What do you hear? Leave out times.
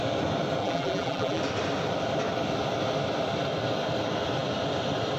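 Gas burner flame blowing steadily against a submersible motor rotor to heat it: a loud, even rushing hiss.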